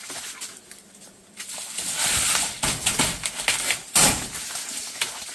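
Leafy vines rustling as they are pulled down off a wire trellis, building up about one and a half seconds in, with a sharp snap or knock about three and a half seconds in as the loudest sound.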